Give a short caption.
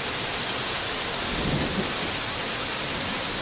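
Heavy rain falling as a steady, dense hiss.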